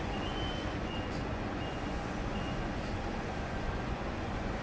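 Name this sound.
engine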